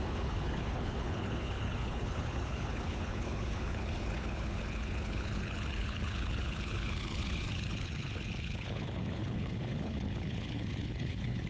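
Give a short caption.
Boeing Stearman biplane's radial engine and propeller running under power, heard from the open cockpit with heavy wind rush. In the first part a high tone slides slowly downward.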